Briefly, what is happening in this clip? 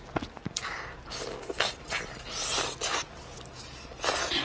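Close-miked eating sounds: biting into and chewing boiled chicken, with irregular wet clicks and smacks in bursts, and plastic-gloved hands pulling the meat apart.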